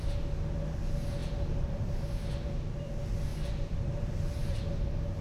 Aufnahme aus Distanz.
Mai 2003
Leros, Greece, May 2003